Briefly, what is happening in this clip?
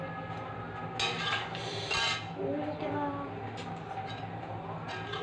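Steel spatula stirring pork and bamboo shoot curry in a black iron wok, scraping and knocking against the pan's side with a few sharp metallic clinks.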